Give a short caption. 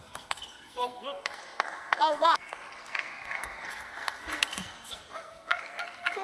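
Table tennis rally: the plastic ball clicking off the bats and the table in quick succession.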